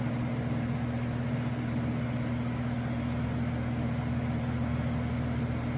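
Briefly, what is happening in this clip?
Steady low electrical or mechanical hum with an even background hiss.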